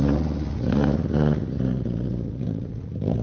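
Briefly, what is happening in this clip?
Subaru STI's turbocharged flat-four engine and exhaust, revving up and down several times as the car pulls away. The engine has ring land failure and trails smoke, though it still runs.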